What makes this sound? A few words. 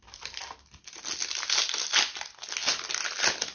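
card pack wrapper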